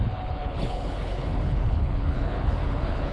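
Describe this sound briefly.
Cab interior noise of a MAN TGX 470 truck driving slowly: its straight-six diesel engine and the road give a steady low rumble. A few sharp clicks and knocks are heard over it.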